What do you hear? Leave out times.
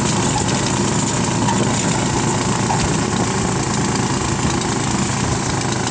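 Motorcycle engine running at a steady cruise, with a steady rush of wind and road noise.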